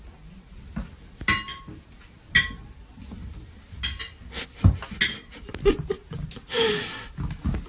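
Scattered light clinks and taps of small hard objects, about a dozen at irregular intervals, a few with a short ring, and a brief rustle about six and a half seconds in.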